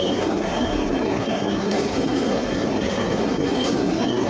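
Fire truck engines running in a steady, loud din, with a thin high beep that comes and goes and a single click about two seconds in.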